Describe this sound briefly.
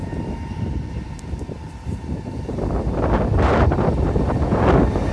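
EP20 electric locomotive with the 'Strizh' express train passing: a loud, noisy rush of the train that swells and fades several times.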